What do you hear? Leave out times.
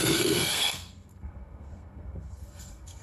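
Cordless drill spinning a 1.5-inch hole saw into drywall to enlarge the hydrant's entry hole: steady motor whine and cutting noise.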